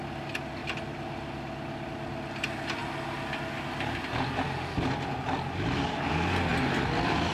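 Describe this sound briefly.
Ten-wheel dump truck's diesel engine running steadily.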